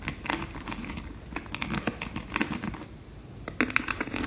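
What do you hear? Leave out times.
Fingertip scraping pressed glitter eyeshadow out of a palette's pans: bursts of scratching and crackling with short pauses between.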